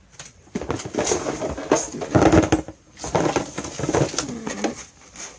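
Homemade toy vending machine being worked by hand: its turning knob and insides rattle and knock in an irregular series of clatters, loudest about two seconds in, without a prize dropping out.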